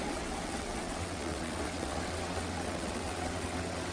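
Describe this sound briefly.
Waterfall pouring down a narrow rock cleft into a pool: a steady rushing of falling water, with faint voices in the background.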